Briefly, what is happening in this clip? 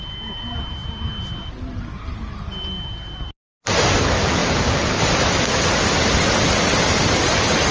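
A swollen, fast-flowing flooded river rushing loudly and steadily.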